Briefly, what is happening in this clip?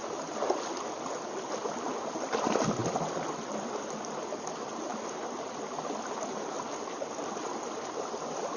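Shallow stream running over rock, with hands splashing and groping in the water.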